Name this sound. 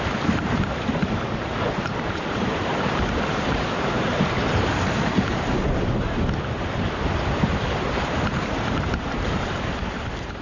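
rapids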